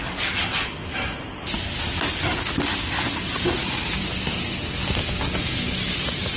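Paper burger wrapper and cardboard takeout box rustling and crinkling as a fast-food burger is unwrapped, with two sharp clicks about two seconds in.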